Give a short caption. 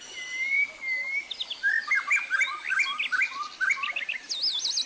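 Several songbirds chirping and singing, with overlapping trills and rapid runs of repeated high notes.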